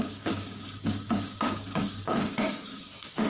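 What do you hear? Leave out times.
Chopped onion and green chilli sizzling in oil in a frying pan, stirred with a wooden spatula that scrapes the pan in bursts.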